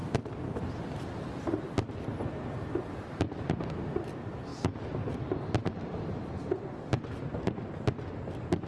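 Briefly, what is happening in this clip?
Aerial firework shells bursting in quick, irregular succession.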